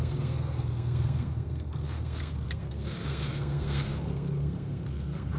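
Scraping and rustling of dry leaves and litter being picked out of a concrete drainage ditch by hand and put into a plastic bag, over a steady low rumble. A louder rustle comes about three to four seconds in.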